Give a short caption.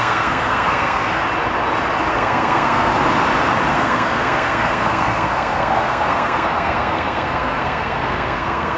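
Twin-engined jet airliner on its takeoff roll at full power, heard from across the airfield: a steady, loud rushing noise that swells gently now and then.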